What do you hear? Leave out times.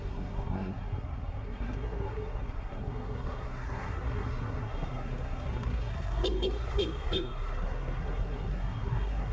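A motorcycle riding through street traffic: a steady low engine rumble with road noise.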